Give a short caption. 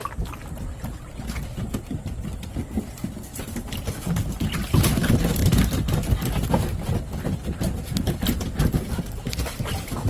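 Water splashing and sloshing in a shallow plastic kiddie pool as golden retriever puppies step and paddle in it, with scattered clicks of paws on wooden decking.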